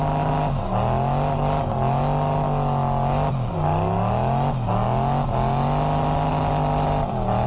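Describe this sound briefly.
Turbocharged 283 small-block Chevy V8 revving hard in a burnout, heard from inside the cabin.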